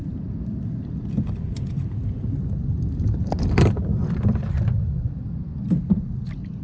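Knocks and rattles as a freshly caught bass is unhooked over a landing net on a kayak. The loudest is a sharp knock about three and a half seconds in, and two more come a couple of seconds later, over a steady low rumble.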